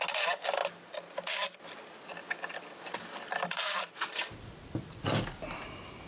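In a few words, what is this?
impact driver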